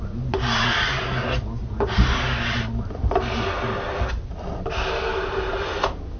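Small plastic squeegee swiping over wet grip film on a kneeboard deck in overlapping strokes: a series of about six short rubbing swishes, roughly one a second.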